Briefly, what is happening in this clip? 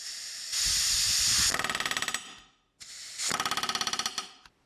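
Pneumatic rivet gun with a spring-loaded back-rivet set, back riveting flush rivets through a stiffener into an RV-7 elevator skin. Two bursts.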